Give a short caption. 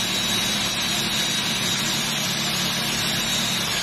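Electric rotary hammer drill boring into a wall.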